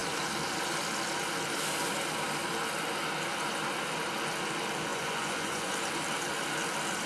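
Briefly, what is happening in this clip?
Backpacking stove burner running steadily under a frying pan, with whole shaggy mane mushrooms frying in a little grease.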